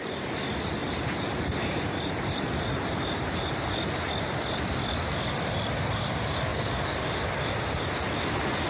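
Insects chirping in an even, pulsing rhythm over a steady rushing hiss and a low rumble, with a single short knock about one and a half seconds in.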